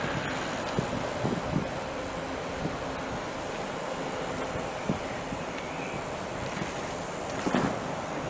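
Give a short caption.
City street traffic and wind noise heard while riding a bicycle.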